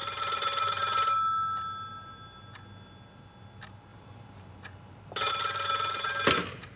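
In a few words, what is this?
telephone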